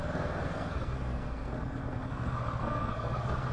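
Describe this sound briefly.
Kawasaki Versys 650's parallel-twin engine running at low speed, its note rising and falling as the throttle opens and closes.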